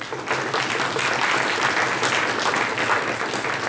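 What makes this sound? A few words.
applause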